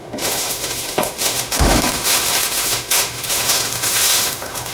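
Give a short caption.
Candy wrapper being torn open, crinkling and tearing in rapid rustles.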